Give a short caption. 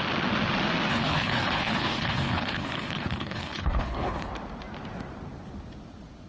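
Aerial fireworks shells bursting.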